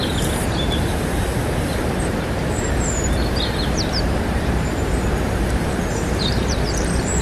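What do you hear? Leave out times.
Steady rush of river water flowing over stones, with small birds chirping and calling on and off throughout.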